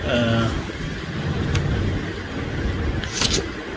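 A low, steady rumble of background noise, with faint clicks about two seconds in and again near the end.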